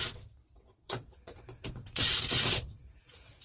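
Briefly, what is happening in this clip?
Cordless drill-driver run in two short bursts, backing the glove-box screws out of the truck's dash, with small clicks and knocks of the bit and screws between them.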